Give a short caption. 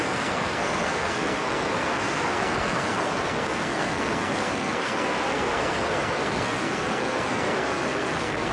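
Steady wind rush buffeting the camera's microphone on a motorcycle riding at speed, with no distinct engine note standing out.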